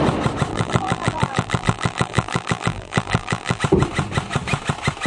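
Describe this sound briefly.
Airsoft electric rifle firing on full auto: a long burst of rapid, evenly spaced shots, a short pause.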